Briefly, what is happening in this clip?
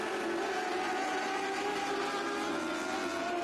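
A pack of motorcycle-engined dwarf race cars running laps on a dirt oval. Several engines are heard at once, their pitches rising and falling as the cars accelerate and lift through the turns.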